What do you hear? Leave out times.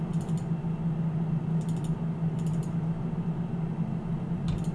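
About eight scattered clicks of a computer keyboard and mouse, each a quick cluster of taps, over a steady low hum.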